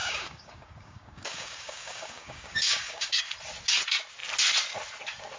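A brief rustling scrape, then from about halfway in a run of sharp knocks, roughly two a second, some in quick pairs.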